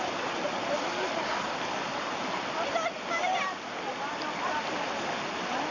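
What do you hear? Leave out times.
A rocky mountain stream rushing steadily, with faint voices calling now and then over the water.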